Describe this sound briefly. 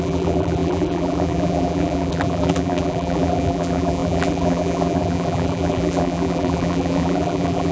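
Enshu Railway electric commuter train running, heard from on board: steady rolling noise of wheels on rail with a constant motor hum.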